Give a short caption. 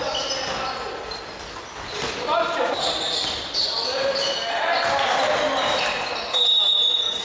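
Live basketball game in an indoor gym: a ball bouncing on the wooden court, brief high sneaker squeaks a few times, and players' voices calling out, all echoing in a large hall.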